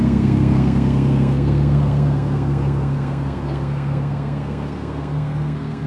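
A motor vehicle's engine running with a steady low drone, loudest in the first couple of seconds and slowly fading.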